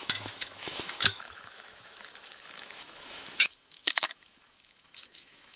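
Rustling and clicking of a plastic food bag and containers being handled, then a sharp crack and a quick cluster of clicks about three and a half seconds in as a boiled egg's shell is cracked, followed by faint small crackles as the shell is peeled off.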